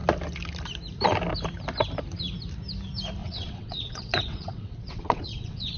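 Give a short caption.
Hard plastic toy parts clicking and knocking as they are handled, over chickens clucking and chirping in the background.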